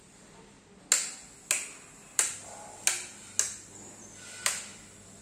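Six sharp clicks, each with a brief ringing tail, spaced irregularly about half a second to a second apart, over a faint steady hum.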